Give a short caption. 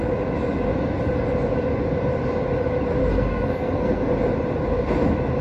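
Metro train running at speed through a tunnel, heard from inside the carriage: a loud, steady rumble of wheels on rails with a humming tone held underneath.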